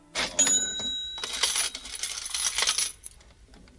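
Several metallic clinks, each followed by a ringing tone, like small coins dropping; they die away about three seconds in.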